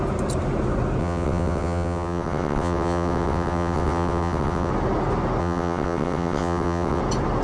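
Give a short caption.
Steady cabin noise of a Boeing 777-200ER in flight: an even rush of airflow and engines with a low hum underneath, and a few faint clicks.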